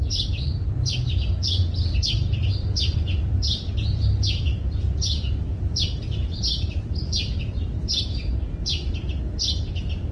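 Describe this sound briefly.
A small bird chirping over and over in short, sharp, high chirps.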